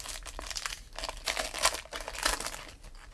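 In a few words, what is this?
foil wrapper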